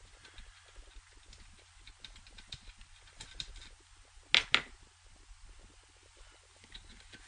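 Light metallic clicks and taps as loosened bolts are unscrewed by hand and handled on a Honda VFR800 engine's crankcase, with a sharper clink about four and a half seconds in, over a steady low hum.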